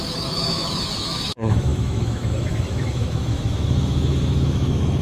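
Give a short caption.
Syma X5UW-D quadcopter's four small motors and propellers whining in flight, the pitch dropping and rising a few times as the throttle changes.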